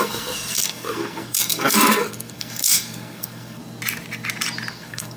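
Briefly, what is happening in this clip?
Hard plastic pieces of a toy smash ball being handled and fitted together by hand: scattered light clicks and clacks with some rustling.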